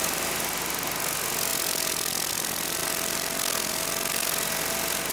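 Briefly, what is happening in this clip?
Toro STX-38 stump grinder running steadily, its spinning toothed cutting wheel grinding into a small tree stump and throwing wood chips. A steady engine note with a faint, slightly wavering whine running through it.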